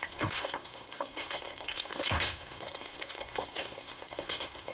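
Hot cooking oil crackling and spitting in a frying pan, with a scatter of sharp pops over a steady hiss, and one louder knock a little over two seconds in.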